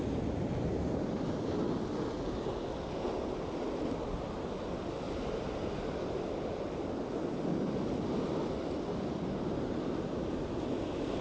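Surf breaking and washing over a rocky shoreline in a steady rush of white water, with wind buffeting the microphone.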